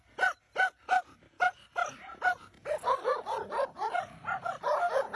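Collie-type dog barking in short, high, evenly spaced barks, about two and a half a second, which turn into faster, overlapping barks and yips about two and a half seconds in.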